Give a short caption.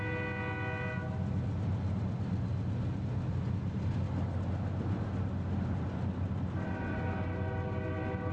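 Diesel locomotive air horn from the Union Pacific lead unit sounding three blasts.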